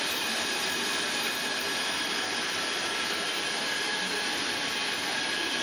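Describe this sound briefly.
ProtoTrak 1840 CNC lathe turning a large metal workpiece, the tool on a long tool-holder extension cutting and throwing off stringy chips. A steady machining noise with faint steady high tones.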